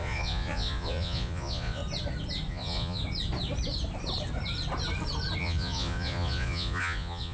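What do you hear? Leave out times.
Chickens clucking in short runs of notes, over a constant fast high-pitched chirping.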